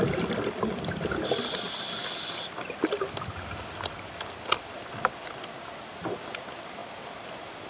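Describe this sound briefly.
Scuba regulator heard through the camera housing.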